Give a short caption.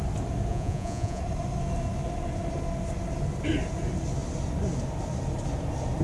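Dubai Metro train cabin while the train runs along the elevated track.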